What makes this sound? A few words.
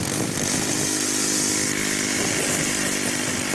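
lawn mower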